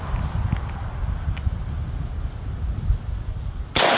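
A low steady rumble with a few faint ticks, then right at the end a single sharp shot from a Marlin 1894 Cowboy lever-action rifle in .45 Colt.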